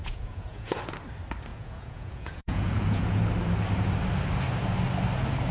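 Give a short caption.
Tennis racket strings striking the ball on practice serves.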